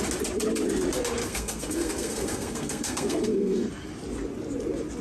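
Domestic pigeons cooing, a repeated low rolling coo, with faint clicks during the first three seconds.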